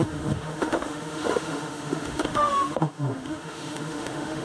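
Colony of borá stingless bees (Tetragona clavipes) buzzing in a dense, steady hum over the opened hive box, the many bees stirred up and defensive. A few light knocks come through the buzzing.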